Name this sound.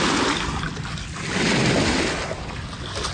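ocean waves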